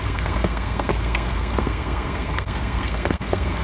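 Rain falling on puddles and wet ground: a steady hiss with scattered drops ticking throughout.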